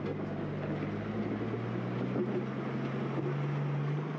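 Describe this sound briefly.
Caterpillar 140H motor grader's diesel engine running close by under load, its pitch rising and falling as it is throttled up and down.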